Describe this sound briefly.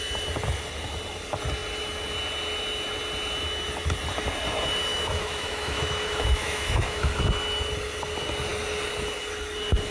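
AGARO CV1077 handheld 12-volt car vacuum cleaner with a 106-watt motor running steadily with a high whine, its nozzle sucking up dust along a car's centre console.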